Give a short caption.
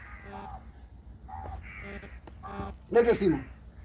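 A woman's raised voice, shouting and wailing in drawn-out, hoarse cries.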